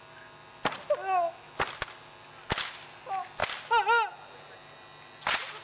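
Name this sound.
whip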